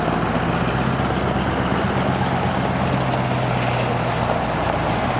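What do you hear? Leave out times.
Scania 144 L 530's 14-litre V8 diesel engine running at low revs as the tractor unit moves slowly. The deep engine note is steady.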